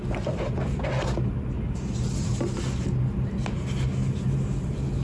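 Hands opening a cardboard gift box and handling the soft fabric dust bag inside: light rubbing, rustling and a few short clicks and taps of cardboard, over a steady low hum.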